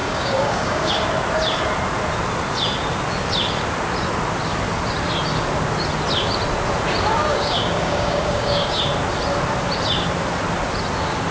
Sunny day outside Dia soleado exterior
Sunny day outdoor in spring in a city